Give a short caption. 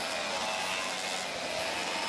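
Dyson Ball upright vacuum cleaner running on artificial grass: a steady motor whine over airflow hiss that swells a little and eases as it is pushed to and fro.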